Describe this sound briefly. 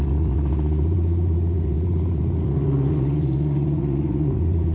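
Ford F-150's 5.4-litre Triton V8 through straight-piped true dual exhaust while the truck drives.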